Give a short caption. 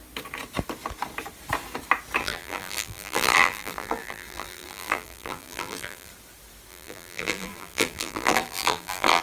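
Irregular small clicks and taps of tools and small parts being handled.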